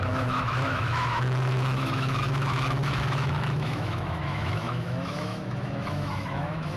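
Several banger-racing car engines revving hard on a shale oval, their pitch rising and falling as the cars pass and go round the bend.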